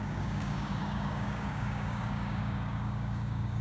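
A car engine idling, a steady low hum that does not change.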